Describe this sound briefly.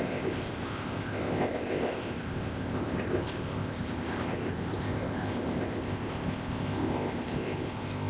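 Double-stack intermodal well cars rolling past: a steady rumble of steel wheels on rail, with a thin high whine and a few sharp clacks over rail joints.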